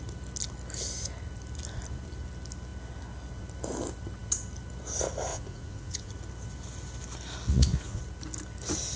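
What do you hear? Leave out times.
A person eating instant noodles in soup.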